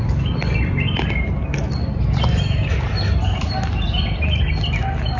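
Forest birds chirping, many short calls scattered through, over a low steady rumble.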